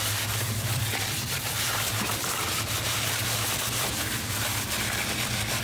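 Paper towel rubbing over a lawn mower's muffler casing, an irregular scratchy rustle of wiping strokes, over a steady low hum.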